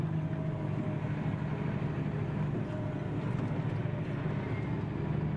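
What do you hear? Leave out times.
Massey Ferguson tractor running under way, heard from inside the cab: a steady engine note with transmission and cab noise.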